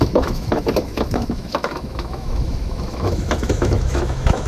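Wind and sea noise around a small fishing boat: a steady low rumble, with a scattering of short sharp clicks and knocks from handling gear on deck.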